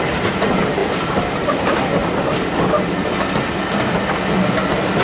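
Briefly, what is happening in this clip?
Railway passenger coaches rolling steadily past, their wheels clicking over the rail joints.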